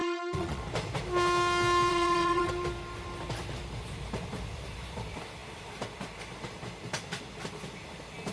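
Train horn sounding two long blasts, the second trailing off about three and a half seconds in, over the rumble and wheel clatter of a passenger train pulling into a station. The rumble grows quieter toward the end as the train slows.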